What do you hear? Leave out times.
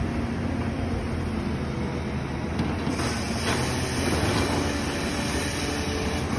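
Volvo crawler excavator's diesel engine running steadily under working load as it digs and swings.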